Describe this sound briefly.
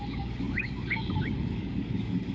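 Birds chirping repeatedly in short calls, several at once.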